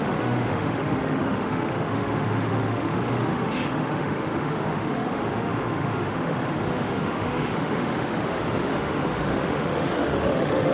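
Steady outdoor background noise, an even rushing hum with no clear single source, and one brief faint chirp about four seconds in.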